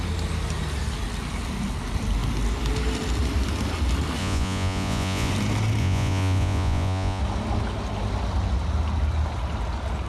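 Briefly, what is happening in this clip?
OO gauge model trains running on the track: a steady low rumble of wheels and motors.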